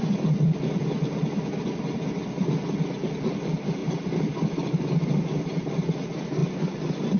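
Small-block V8 on E85 through a blow-through carburetor, idling steadily while it warms up after a cold start without choke, heard from inside the cab.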